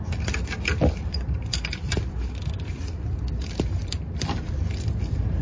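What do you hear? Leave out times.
Scattered metallic clinks and taps of hand tools and engine parts being handled.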